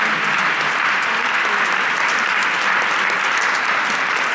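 Many people applauding together, a steady dense clapping from a congregation.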